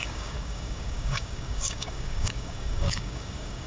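Five short, sharp clicks, spaced about half a second apart, as small plastic makeup items are handled over glass dishes; the loudest comes near the middle.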